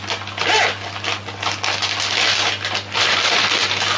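Clear plastic zip bag crinkling as it is pulled open and handled, in irregular crackly bursts, loudest about three seconds in.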